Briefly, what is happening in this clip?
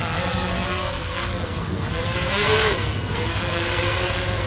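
Quadcopter drone's propellers whining as it flies overhead, the pitch rising and falling as it manoeuvres.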